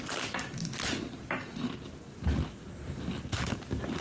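Sharp crackles and clicks of a foil snack bag being handled, the loudest about a second in, with a dull thump about halfway through and a short cluster of crackles near the end.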